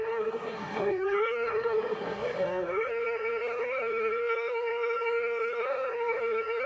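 Steam-locomotive whistle from a Gauge 1 model steam locomotive. Short toots that slide up in pitch as each begins come at the start and about one and two and a half seconds in. A long blast of about four and a half seconds follows from about three seconds in, and another toot starts right at the end.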